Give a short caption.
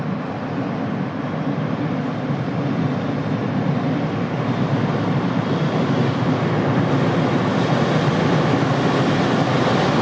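Freight train hauled by a JR Freight EF210 electric locomotive crossing a steel girder bridge.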